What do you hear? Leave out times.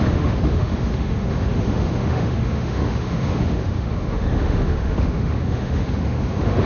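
Heavy wind buffeting the microphone over the running noise of a 25-foot Dorado bay boat under way, powered by a Mercury 400 outboard.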